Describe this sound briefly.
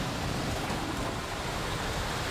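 Steady hiss of water spray hosing down a jeep at a car wash, over a low rumble.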